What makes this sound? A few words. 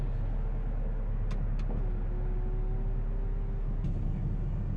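power window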